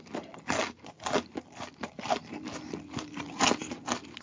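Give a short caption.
Close-miked crunching and wet chewing of a sauce-dipped piece of tangsuyuk (Korean deep-fried sweet and sour pork), a dense, irregular run of crunches and mouth clicks.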